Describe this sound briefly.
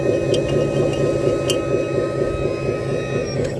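Radio-controlled dump truck's small electric motors and gearing whining steadily with a fast pulsing ripple.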